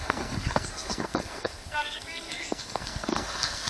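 Footsteps crunching in fresh snow, an irregular run of short crunches. About two seconds in, a brief high-pitched call with a bending pitch is heard over them.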